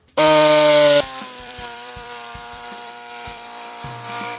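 Small pneumatic reciprocating saw cutting through a truck's front center grille support. It runs loud for about a second near the start, then carries on more quietly at a steady pitch.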